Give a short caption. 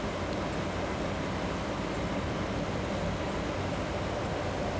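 DE10 diesel-hydraulic locomotive's V12 diesel engine idling close by with a steady drone.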